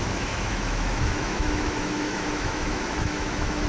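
Steady, even whirring background noise of a room fan, with a faint steady hum joining about a second in.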